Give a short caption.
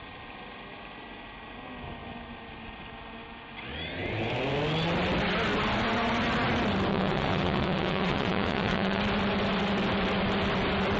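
Multirotor drone motors and propellers.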